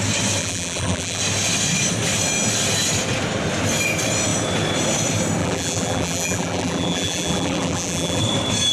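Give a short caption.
Train moving through a railway station.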